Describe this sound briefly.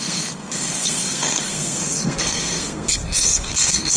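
Aerosol spray-paint can hissing against a wall in repeated bursts, starting and stopping many times.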